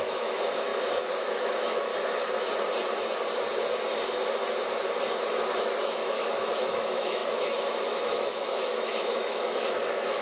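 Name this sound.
hair dryer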